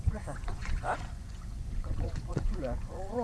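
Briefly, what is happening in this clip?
Steady low rumble aboard a small outrigger fishing boat at sea, with voices talking now and then over it.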